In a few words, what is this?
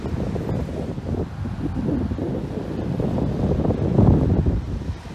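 wind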